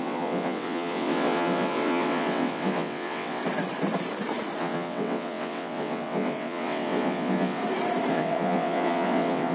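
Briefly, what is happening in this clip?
Ex-Tokyo Metro 6000 series electric commuter train passing close by on a curve.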